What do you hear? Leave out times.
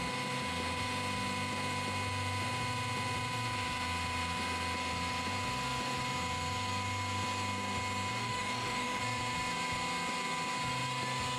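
A 100-ton hydraulic press's pump and motor running with a steady hum.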